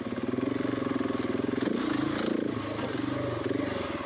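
Off-road motorcycle engine running at low revs under load, its revs rising and falling as the throttle is worked over rough ground. A single sharp knock comes near the middle.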